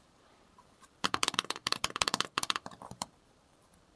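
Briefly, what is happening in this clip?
Frying sizzle from a pan of fries on a miniature electric stove: a steady hiss with a rhythmic low pulse.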